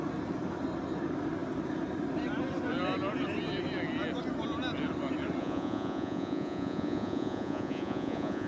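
LPG gas burners firing into the base of a brick kiln: a loud, steady roar of gas and flame. Voices talk over it briefly in the middle.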